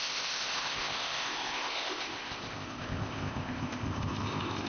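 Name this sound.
model train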